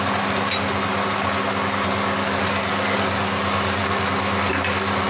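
Steady electric hum from the hob under a frying pan of curry sauce, with one light tap about half a second in.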